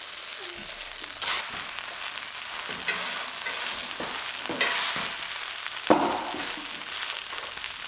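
Scallion pancake sizzling in oil in a cast-iron skillet just after being flipped, while a slotted metal fish spatula presses and scrapes it down. The spatula scrapes and knocks against the pan a few times over the steady sizzle, the loudest knock about five and a half seconds in.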